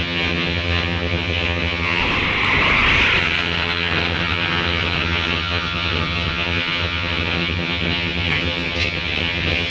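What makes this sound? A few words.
wind noise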